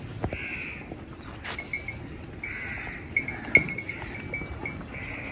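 Farmyard ambience in a water buffalo yard: a steady low background with soft animal sounds, runs of short high-pitched notes and a few light clicks, the sharpest about three and a half seconds in.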